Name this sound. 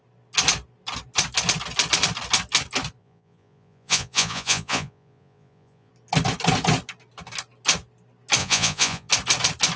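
typewriter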